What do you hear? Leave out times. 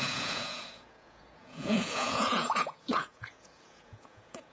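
A seal breathing out through its nostrils in two long, loud, breathy exhales.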